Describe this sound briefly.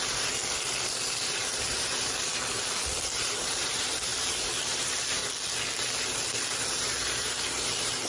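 Chayote squash and onion sizzling in a hot nonstick wok while a silicone spatula turns them, with soft scraping strokes.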